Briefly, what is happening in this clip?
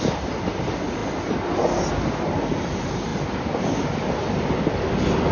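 High Speed Train of Class 43 power cars and coaches passing close by.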